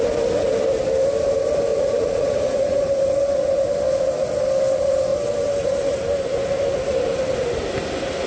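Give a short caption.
Firework fountains spraying sparks with a loud, continuous hiss and a steady, slightly wavering whistle-like drone underneath.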